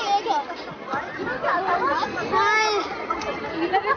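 People's voices talking and calling out over background chatter, with one high raised voice a little before three seconds in.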